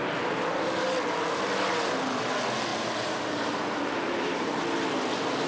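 Several dirt late model race cars' V8 engines running hard together, their engine notes rising and falling as the cars work around the oval.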